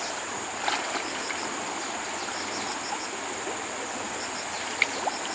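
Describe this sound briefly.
Fast-flowing stream rushing steadily, with insects chirping in short repeating clusters over a steady high insect drone.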